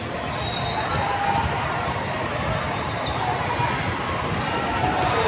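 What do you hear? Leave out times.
Volleyball game sounds in a large hall: a continuous hubbub of crowd and player voices, with sharp smacks of the ball being played and short, high sneaker squeaks on the court.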